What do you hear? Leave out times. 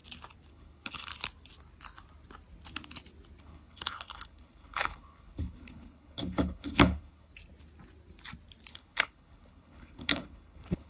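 Silicone mold being flexed and peeled as cast resin pieces pop free: scattered soft clicks and crackles.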